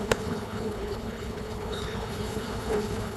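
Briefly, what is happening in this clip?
Honeybees buzzing around an opened hive as a brood frame is held up and looked over, a steady hum.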